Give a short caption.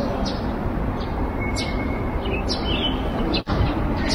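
Birds chirping in short, high calls scattered throughout, over steady outdoor background noise.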